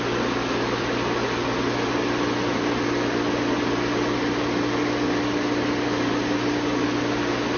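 Portable refrigerant recovery machine running with a steady hum, its compressor pulling the last R-134a vapor out of a disposable cylinder and drawing it down toward a vacuum.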